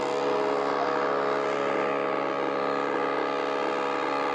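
Ship's horn sounding one long, steady blast, a loud chord of several blended tones.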